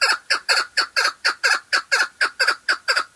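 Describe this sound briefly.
Chukar partridge calling.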